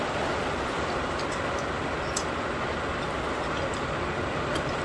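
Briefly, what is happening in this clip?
Eating sounds: scattered short clicks and smacks at irregular moments, over steady background noise.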